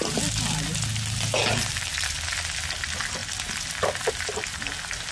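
Onions, green chillies and whole spices sizzling in hot oil in a kadhai, with a steel ladle scraping and clinking against the pan as they are stirred; the scraping is loudest a little under one and a half seconds in.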